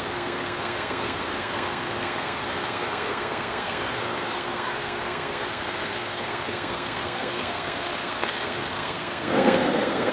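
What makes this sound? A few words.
wok frying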